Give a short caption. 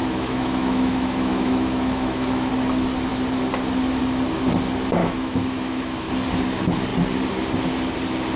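Sharp metal clicks and knocks from hand tools and a Trigg A200 brake caliper being taken apart.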